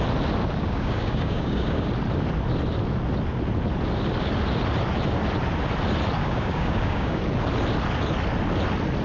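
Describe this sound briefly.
Steady, unbroken running noise of a moving vehicle, mixed with wind rush on the microphone.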